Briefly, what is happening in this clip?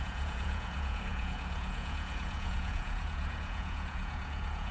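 Kubota compact tractor's diesel engine running steadily at low speed while it pulls a row implement slowly across a field.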